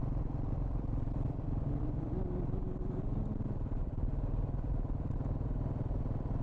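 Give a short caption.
Motorcycle engine running steadily while riding along, with road noise.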